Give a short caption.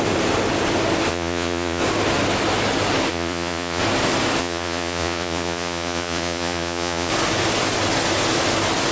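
River cruise boat under way: a steady rush of water from its hull and wake, with a low engine hum underneath.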